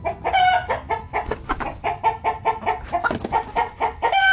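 Chickens clucking in a quick run of short clucks, with two longer drawn-out squawks, one about half a second in and one near the end.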